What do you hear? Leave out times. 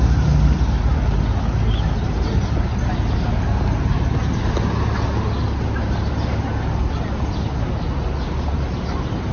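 City street ambience.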